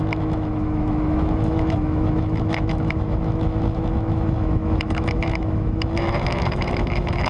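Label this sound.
off-road vehicle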